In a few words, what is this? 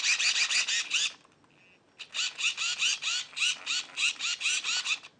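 servo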